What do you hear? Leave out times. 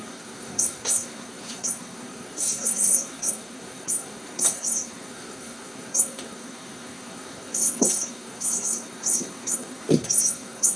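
Two Maine Coon cats scuffling on a wooden floor: clusters of quick, faint clicks and scratches from their claws on the boards.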